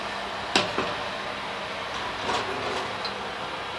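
Steady, even whooshing noise with one sharp click about three-quarters of a second in.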